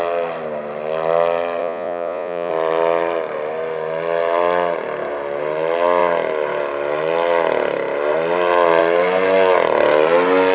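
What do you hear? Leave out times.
Radio-controlled Edge 540 aerobatic plane in flight.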